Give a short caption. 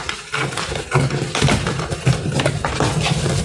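Hands crushing and crumbling dyed chalk blocks, giving dense, crisp crunching and crackling with sharp snaps, broken by a few short pauses.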